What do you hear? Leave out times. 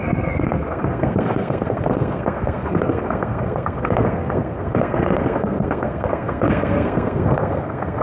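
Many New Year's Eve fireworks going off across a town at once: a dense, irregular crackle of bangs and pops.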